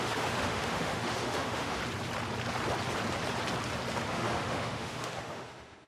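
Busy outdoor market ambience: a steady rush of background noise with scattered small clicks and knocks. It cuts off suddenly about five and a half seconds in, leaving silence.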